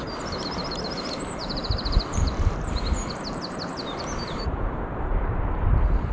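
A songbird sings a rapid, varied phrase of high notes, including a quick run of about ten descending notes, stopping at about four and a half seconds, over a steady rush of flowing river water. Low wind buffets on the microphone toward the end.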